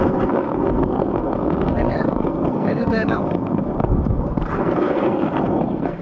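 Skateboard wheels rolling over a rough asphalt path, a steady loud rumbling roll with wind noise on the microphone. A few brief high chirps come through about one and a half and two and a half seconds in.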